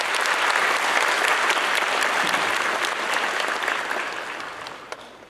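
A large audience applauding, a dense patter of many hands clapping. It fades over the last second and then cuts off suddenly.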